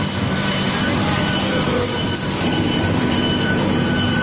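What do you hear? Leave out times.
Automatic book binding machine running.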